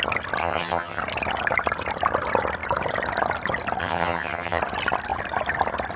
Walking Holme Stream 2
Stereo hydrophones downstream from Holme Moss summit